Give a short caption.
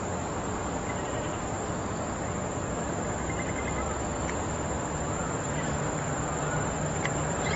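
Steady high-pitched chorus of insects, with a few faint short chirps over it.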